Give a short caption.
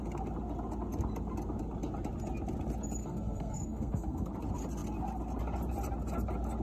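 Heavy equipment diesel engine running steadily, with a constant low hum.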